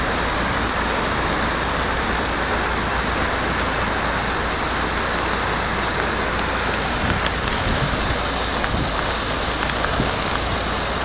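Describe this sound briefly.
Heavy rain pouring steadily in a storm: a dense, even hiss with a low rumble underneath.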